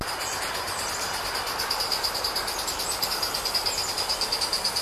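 Insects chirring in a garden: a steady, fast, evenly pulsing high trill over a low background hum, starting suddenly just after the opening.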